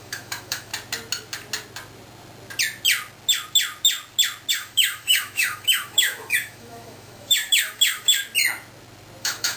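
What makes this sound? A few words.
scraping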